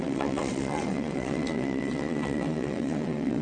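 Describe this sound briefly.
Inside a Kanto Railway Joso Line diesel railcar, the engine drones steadily as the train runs into a station and slows to a stop.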